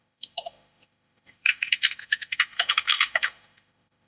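Computer keyboard keys being typed: a fast run of about a dozen keystrokes as a password is entered. Two short clicks come first, about half a second in.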